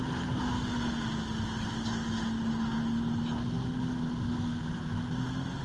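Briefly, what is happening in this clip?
Personal watercraft engine driving a flyboard's water jets, running continuously with its pitch drifting up and down as the throttle changes.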